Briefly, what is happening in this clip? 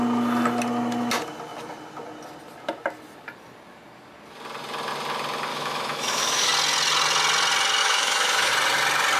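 Bench power tools working small birch-plywood parts in turn.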